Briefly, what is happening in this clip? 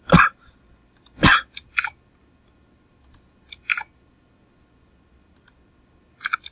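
Computer keyboard keystrokes typed in short, scattered groups.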